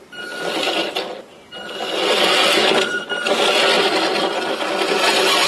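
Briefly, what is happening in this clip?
Electric drive motor and 3D-printed gearboxes of a homemade 1/6-scale RC ZIS-5B truck whining as it drives over grass.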